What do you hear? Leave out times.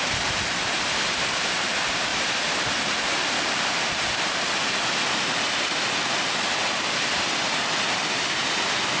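Tall waterfall spilling down a rock cliff into a pool: a steady, even rush of falling water.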